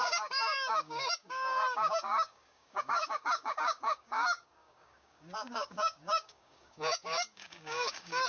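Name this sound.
goose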